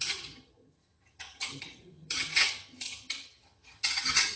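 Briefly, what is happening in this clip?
Metal hand tools clinking and rattling against a steel scooter frame as its bolts are worked, in short irregular bursts of clatter.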